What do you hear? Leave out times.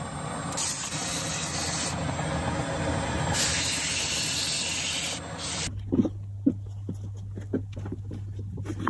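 Sandpaper hissing against a wooden tool handle spinning on a wood lathe.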